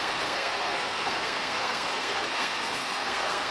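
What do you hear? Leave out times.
Steady, loud hissing running noise of a bag-drop case packing machine line, with no distinct clicks or rhythm.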